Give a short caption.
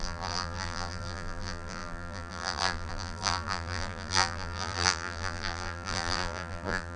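2012 AFL Select Champions trading cards and their foil pack wrappers being handled: irregular crinkling, rustling and flicking as cards are shuffled through by hand.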